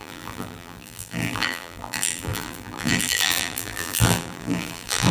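Weights and chains hanging from a homemade overhead press bar clinking and rattling as it is pressed, a series of irregular metallic clanks, the loudest about four and a half seconds in.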